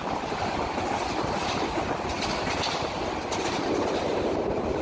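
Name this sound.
train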